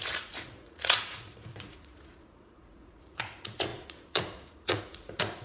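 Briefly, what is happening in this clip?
Hands squishing and pressing thick glittery slime: a few wet squelches.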